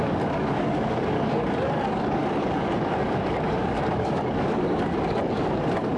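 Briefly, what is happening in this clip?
Steady, loud engine and road noise of a vehicle driving on an unpaved dirt road, heard from inside its cabin.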